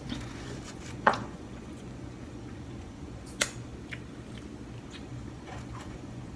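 Soft mouth sounds of eating pizza by hand: quiet chewing with a few wet lip smacks, two of them sharp, the second as fingers are licked about three and a half seconds in. A low steady room hum lies underneath.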